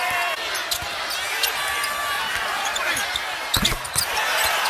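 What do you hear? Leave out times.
Indoor basketball game sound: crowd chatter and court noise.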